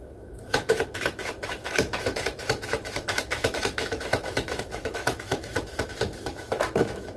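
Tarot deck being shuffled by hand: a fast, uneven run of card clicks and slaps that starts about half a second in and stops shortly before the end.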